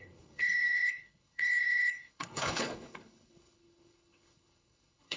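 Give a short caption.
Microwave oven finishing its cycle.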